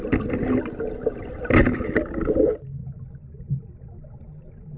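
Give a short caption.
River water gurgling and splashing close to the microphone.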